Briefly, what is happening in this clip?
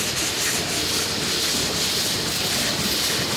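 Amemiya No. 21 narrow-gauge steam locomotive approaching, with a loud steady hiss of steam from its open cylinder drain cocks.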